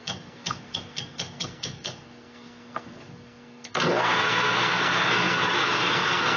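A quick run of about eight small clicks, then about four seconds in a metal lathe's motor switches on and runs steadily as the part is reamed.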